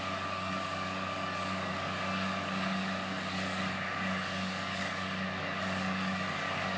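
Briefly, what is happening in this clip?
John Deere 8245R tractor's diesel engine running steadily under load while it drives a 946 MoCo disc mower-conditioner through hay.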